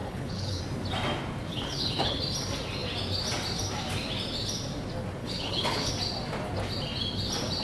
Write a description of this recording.
thunderstorm, Traffic Sound, Zoom H2n MS+XY